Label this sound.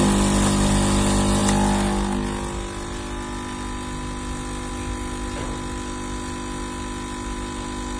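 espresso machine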